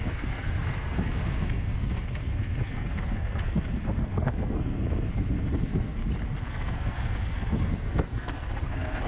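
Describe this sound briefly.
Wind rushing steadily over the microphone of a mountain biker riding downhill on a gravel singletrack, with the tyres crunching over loose stones and the bike rattling.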